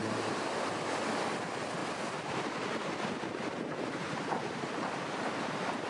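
Fast-flowing Hunza River rushing steadily below a narrow bridge, an even wash of water noise, possibly mixed with wind on the microphone.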